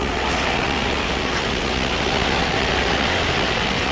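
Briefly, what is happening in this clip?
Spindle and gear train of a large engine lathe winding down.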